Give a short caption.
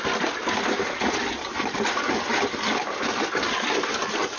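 Ripe coffee cherries clattering and crunching through a manual coffee pulper as they are fed into its hopper: a dense rattle of small hard knocks.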